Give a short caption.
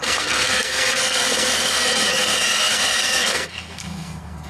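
Cordless drill bit cutting into an aluminium piston, with a steady whine.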